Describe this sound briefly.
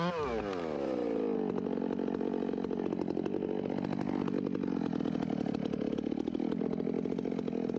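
Two-stroke chainsaw bucking a pine log.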